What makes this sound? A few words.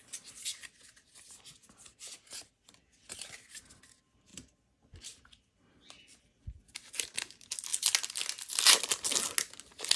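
foil wrapper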